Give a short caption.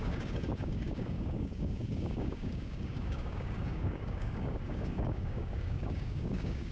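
Wind buffeting the camera microphone on a mountain-bike downhill run, over the rumble of tyres rolling on a dirt and leaf trail, with frequent rattles and knocks from the bike over bumps.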